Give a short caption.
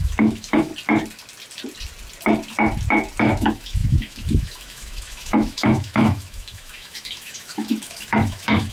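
Hammer blows on wood.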